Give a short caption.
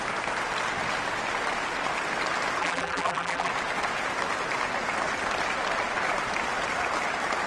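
Audience applauding steadily.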